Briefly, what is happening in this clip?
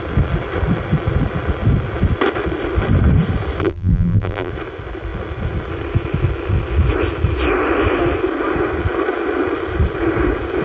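Yaesu FRG-100 shortwave receiver being tuned across the 31-metre band in AM mode: static and shortwave broadcast signals coming and going from its speaker.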